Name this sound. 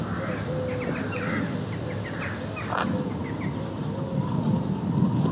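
birds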